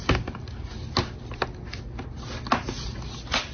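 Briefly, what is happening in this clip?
Snap clips of an HP 15 laptop's plastic keyboard deck clicking into the bottom case as the edge is pressed down: about eight sharp clicks at irregular spacing, each one a clip engaging as the case is sealed shut.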